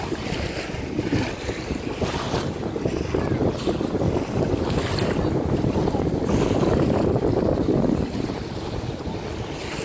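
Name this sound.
wind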